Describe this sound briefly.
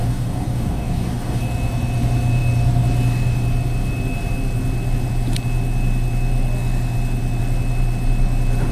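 Vending machines humming: a steady low electrical hum with a faint higher whine above it and a few soft clicks.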